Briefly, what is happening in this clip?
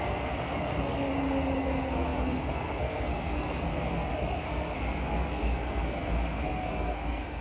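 Interior running noise of a Kawasaki & CRRC Sifang CT251 metro train moving through a tunnel: a steady low wheel-and-rail rumble with faint steady tones above it.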